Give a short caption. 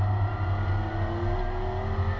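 In-car sound of a classic Porsche 911 RSR's air-cooled flat-six at racing speed, the revs climbing and dropping back several times through gear changes and braking, over steady road and wind noise in the stripped cabin.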